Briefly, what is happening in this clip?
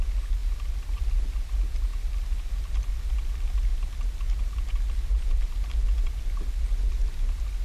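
Steady low wind rumble buffeting an action camera's microphone.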